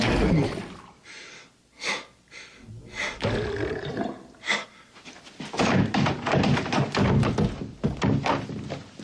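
A loud gurgling gut rumble at the start as the laxative takes hold, then a quick run of thuds and knocks in the second half.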